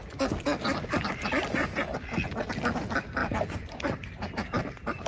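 Domestic ducks quacking, a rapid, overlapping run of short quacks from a flock.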